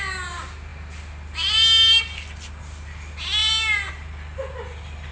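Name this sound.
cat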